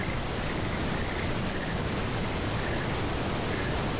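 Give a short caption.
Steady, loud rush of water.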